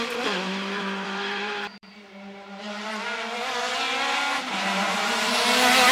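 Rally car engine at high revs passing close by, its pitch dropping as it goes away. After a sudden cut, a Citroën C2 rally car approaches with its engine revving higher and louder, easing off briefly near the end before climbing again.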